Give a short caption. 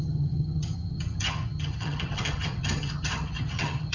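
Hand tools clicking and clinking on a grease fitting as it is threaded into the upper control arm: a run of irregular sharp metallic clicks.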